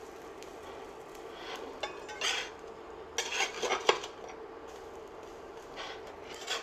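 Metal spatula scraping and clacking against a cast-iron skillet as potato pancakes are lifted and flipped, in a few short bursts, the strongest about three seconds in. A low steady frying sizzle runs underneath.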